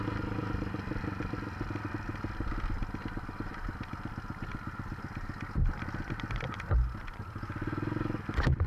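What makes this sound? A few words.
motorcycle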